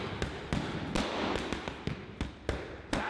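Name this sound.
boxing pads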